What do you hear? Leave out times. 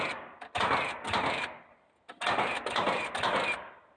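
Nail gun firing nails through shiplap siding boards into the wall framing.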